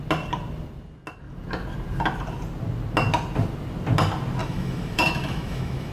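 Metal spoon stirring a thin milky syrup in a glass bowl, clinking lightly against the glass a handful of times at irregular moments.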